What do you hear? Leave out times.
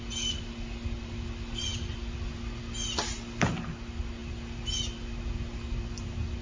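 A bird calling outdoors.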